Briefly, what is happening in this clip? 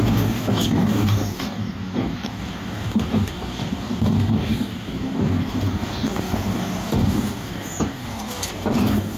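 Mercedes Econic bin lorry with a Terberg Olympus rear-loader body, its engine running steadily while the hydraulic bin lifts raise and tip blue recycling wheelie bins.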